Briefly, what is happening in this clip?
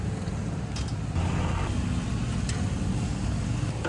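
Street background noise.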